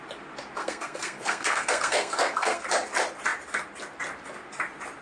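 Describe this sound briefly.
A small group of people clapping by hand.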